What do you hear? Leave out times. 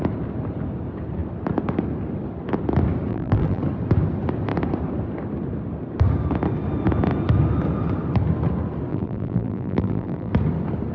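Aerial fireworks going off in quick succession: a dense run of bangs and crackles over a continuous low rumble.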